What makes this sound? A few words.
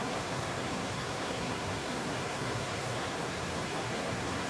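static hiss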